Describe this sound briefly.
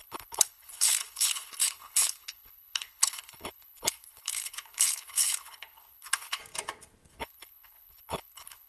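Socket ratchet clicking in several quick bursts as the 8 mm bolts at the base of a Kohler V-twin's air-cleaner housing are loosened.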